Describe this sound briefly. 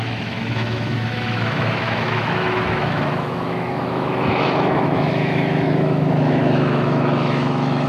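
P-40 Kittyhawk fighters' piston engines and propellers making low passes: a steady engine drone.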